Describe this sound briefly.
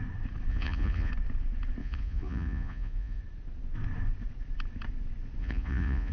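Mountain bike descending a rocky dirt trail: tyres crunching over stones and roots, with constant irregular rattling and knocking from the bike, over a steady low rumble.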